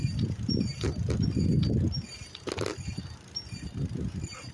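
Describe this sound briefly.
Bicycle being ridden: gusty low rumble of wind and rolling noise on the microphone that swells and fades.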